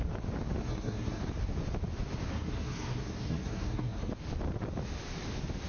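Strong typhoon wind gusting and buffeting the microphone, a dense, uneven rush with heavy low rumble, with a stronger gust about four and a half seconds in.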